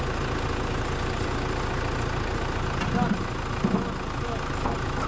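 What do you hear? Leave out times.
Tractor diesel engine running steadily as the New Holland's front-loader bucket is used to press wooden fence stakes into the ground.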